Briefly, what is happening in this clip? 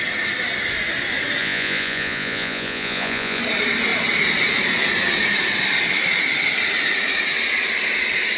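Miniature live-steam locomotive hauling passengers.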